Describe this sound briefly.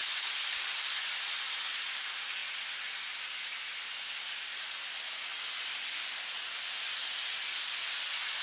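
Toy train running around an oval track.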